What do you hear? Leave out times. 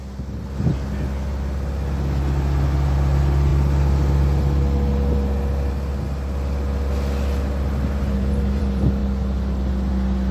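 Steady low rumble of a car on the move, heard from inside the cabin.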